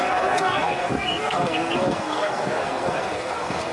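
A run of irregular short knocks or taps starting about a second in, under people's voices.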